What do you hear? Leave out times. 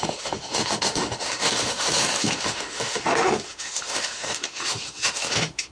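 Hands rummaging through things: irregular rustling and crinkling with light clicks and small knocks.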